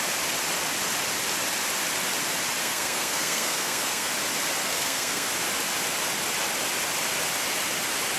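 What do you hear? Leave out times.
Steady rushing of a mountain stream's cascade.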